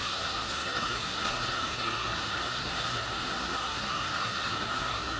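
Steady, even rushing noise with a faint constant hum.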